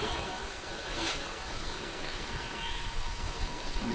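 Honey bees buzzing in a dense, wavering hum from a frame crowded with bees held over an open hive box, with one brief tap about a second in.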